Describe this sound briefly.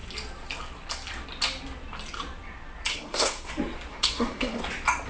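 Close-miked eating sounds: wet chewing, lip-smacking and finger-sucking as chicken in soup is eaten by hand, a steady stream of small clicks and squelches.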